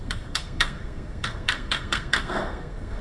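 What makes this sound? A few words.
hammer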